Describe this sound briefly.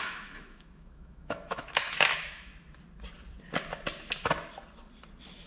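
A bolted wooden 2x6 board and its metal bolts and washers being handled and fitted into a metal truck step box: scattered clicks, clinks and knocks with short scrapes.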